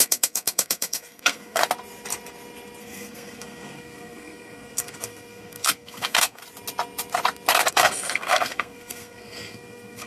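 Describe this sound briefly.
Hand tools and metal parts being worked on a lathe's cast-iron quick-change gearbox.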